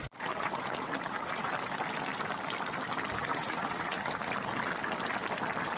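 Cassava-leaf and chicken soup boiling hard in a metal wok: a steady bubbling and crackling. It is briefly cut off just after the start.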